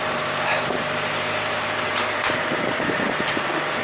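A vehicle engine idling with a steady hum, with a few sharp clicks and knocks over it.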